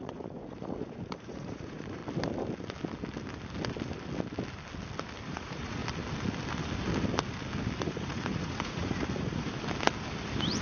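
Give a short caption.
Steady rain falling, with many close raindrop ticks over a low rumble.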